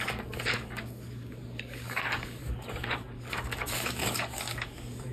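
Light clicks and rustles of small plastic items being handled and moved about, in irregular short strokes over a faint steady hum.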